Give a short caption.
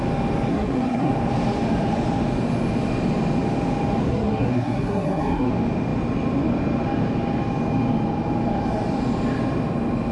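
N700-series Shinkansen 'Sakura' train moving past close by at a platform: a steady rumble with a steady electric motor whine held on a few fixed tones.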